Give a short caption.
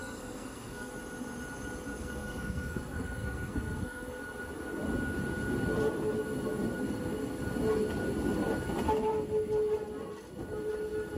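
Old Hakone Tozan Railway electric railcar running, heard from aboard, with a steady rumble.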